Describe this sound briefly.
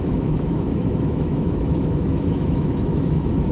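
Steady cabin drone of a jet airliner in cruise: engine and airflow noise heard from inside the cabin, with a faint steady whine over it.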